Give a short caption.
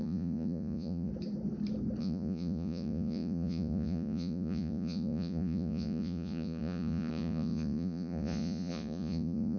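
Baitcasting reel at work on a cast-and-retrieve.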